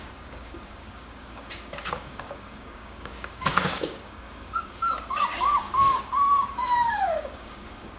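Jackabee (beagle–Jack Russell cross) puppy whining: a string of short, high cries about four seconds in, ending in a longer cry that falls in pitch. Shortly before, a brief scuffling noise, with a few light knocks earlier.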